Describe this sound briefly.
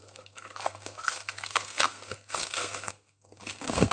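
Clear plastic cling film crinkling and being pulled off its roll as it is wrapped around a bare foot.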